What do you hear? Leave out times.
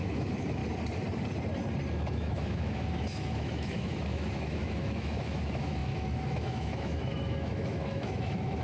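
KAI passenger train coaches rolling past close by: a loud, steady rumble of steel wheels on the rails, with a few sharp clicks as the wheels cross rail joints.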